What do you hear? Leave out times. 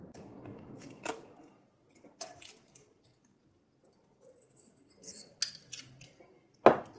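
Small metal hand-tool work on a rusty lighter flint-wheel screw: light scraping and clicking as a drill bit held in pliers is twisted into its hollow end to clear out rust.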